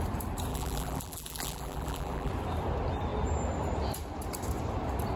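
Steady rush of a shallow forest creek mixed with wind buffeting the microphone. Scattered sharp cracks and snaps come through as a dead branch and twigs are handled.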